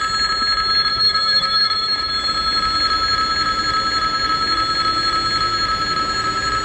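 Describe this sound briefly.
Russian level-crossing warning bell ringing steadily, the crossing's signal that a train is approaching while the barrier is down.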